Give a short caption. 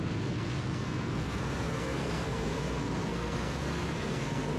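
Several dirt late model race cars' V8 engines running on the track: a dense, steady engine noise whose pitch wavers up and down.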